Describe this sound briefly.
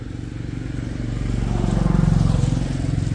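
Road traffic, a car and motorbikes, driving past with their engine and tyre noise swelling as each comes close.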